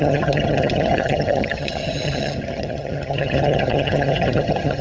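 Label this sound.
underwater bubbles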